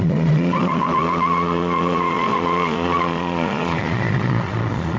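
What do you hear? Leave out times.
Classic muscle cars pulling away one after another with engines revving hard.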